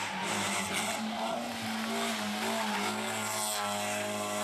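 Toyota Yaris rally car engine running hard at high, fairly steady revs.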